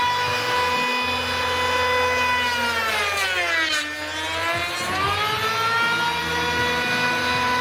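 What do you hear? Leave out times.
Handheld electric grinder shaping Alaskan yellow cedar.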